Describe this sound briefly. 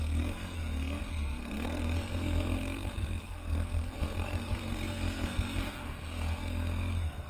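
Dirt bike engine pulling up a steep single-track hill climb, its pitch rising and falling with the throttle over a heavy low rumble.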